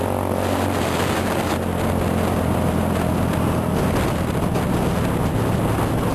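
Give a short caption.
Motorcycle engine running steadily while cruising, heard from on the bike.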